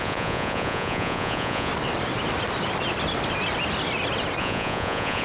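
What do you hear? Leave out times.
Several songbirds singing in short warbling phrases over a steady outdoor hiss.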